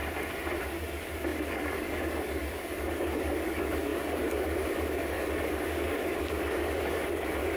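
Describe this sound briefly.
Diesel locomotive engine running as a train draws near, growing gradually louder.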